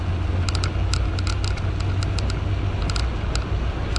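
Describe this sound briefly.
Wind rushing over the microphone on a moving bicycle, a steady low rumble.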